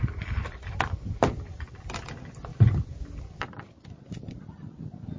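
A few sharp clicks and metallic knocks from an angle grinder's flange nut and cutting disc being unscrewed and lifted off by hand; the grinder itself is not running. The loudest knock comes a little after halfway.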